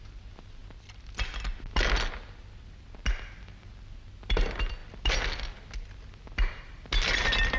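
A bust being smashed apart with a heavy metal tool on a table: about seven separate breaking crashes with brittle clinking of shards. The last crash, near the end, is the longest and loudest.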